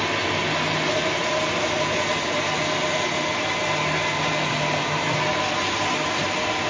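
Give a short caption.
DeWalt 20-volt cordless 5-inch random orbital sander running steadily against a rusty cast iron drain pipe, grinding at thick paint and rust, with a vacuum running alongside to pick up the dust.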